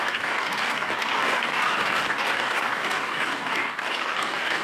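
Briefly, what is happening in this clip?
Audience applauding in a large hall: many people clapping steadily and densely, starting just as a speech ends.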